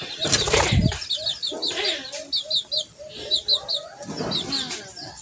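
Caged small parrots chirping faintly in short, high, repeated chirps in twos and threes, with some lower chatter. There is a short rustle about half a second in.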